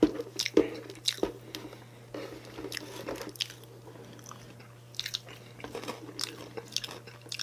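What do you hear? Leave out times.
Close-miked chewing of soft chocolate layer cake, with irregular wet, sticky mouth clicks and smacks.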